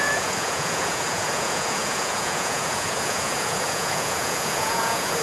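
Shallow rocky stream rushing over stones: a steady, even rush of flowing water.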